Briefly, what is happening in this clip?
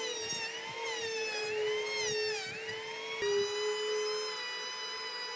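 Electric power tool motor whining, its pitch dipping and recovering again and again as it is loaded against the wood.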